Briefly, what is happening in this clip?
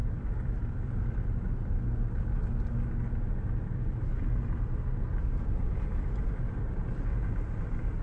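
Steady low rumble of a car driving on the road.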